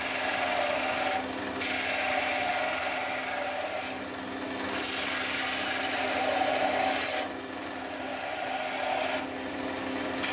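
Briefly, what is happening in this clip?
Wood lathe running with a steady motor hum while a hand-held gouge cuts a spinning spalted horse chestnut blank.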